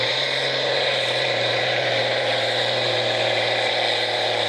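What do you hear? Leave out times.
Farm tractor's diesel engine working under full load as it pulls a weight-transfer sled in a tractor pull, running loud at a steady pitch.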